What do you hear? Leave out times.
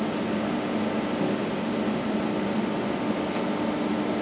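Steady drone of a ship's engines and deck machinery, an even noise with a constant low hum.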